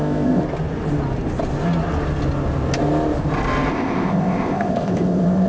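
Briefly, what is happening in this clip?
Rally car engine heard from inside the cabin, pulling hard at speed. Its note climbs and drops back several times.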